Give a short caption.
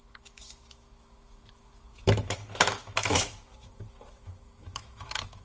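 Hard plastic clicks and knocks from a laptop battery pack being handled and fitted into the laptop's battery bay.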